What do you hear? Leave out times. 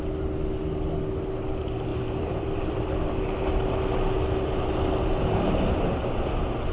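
Wind and small waves washing against the rocks of a jetty.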